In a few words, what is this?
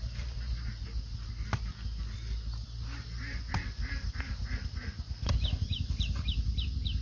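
chopping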